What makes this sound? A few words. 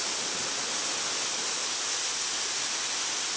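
waterfall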